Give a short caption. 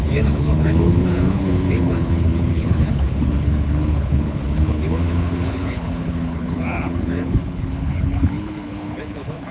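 Off-road pickup engines running and revving as a pickup truck fords a shallow river, with water sloshing.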